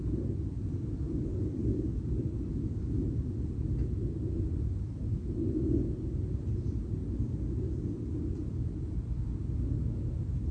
Soundscapes > Nature
My garden 6:00 in the morning
Sound of my Garden (Apeldoorn, Netherlands) at 6:00 in the morning.